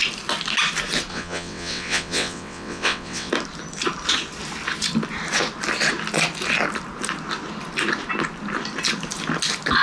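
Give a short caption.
Eating sounds: chewing and biting into crispy fried chicken and corn on the cob, a steady run of small crunches and crackles.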